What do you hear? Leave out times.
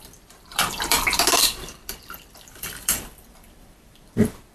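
Juice poured from a plastic jug over ice cubes into two glasses, in two spells of splashing and trickling, with a few short clinks and knocks between.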